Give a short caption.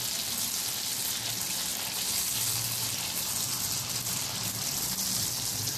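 Puris deep-frying in hot oil in a kadai.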